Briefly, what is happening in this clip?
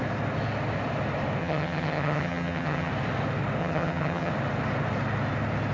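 Claas 218 combine harvester working through a standing cereal crop, its engine and threshing machinery making a loud, steady, constant low drone.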